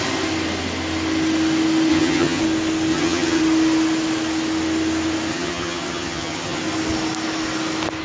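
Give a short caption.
iRobot Roomba 620 robot vacuum running: a steady motor and brush hum with a constant mid-pitched whine.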